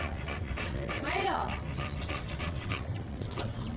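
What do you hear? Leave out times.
American Bully dog panting with mouth open and tongue out, in quick even breaths.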